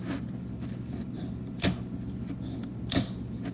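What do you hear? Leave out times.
Bead-filled crunchy slime being stretched and squeezed by hand, a dense crackling and crinkling with loud peaks.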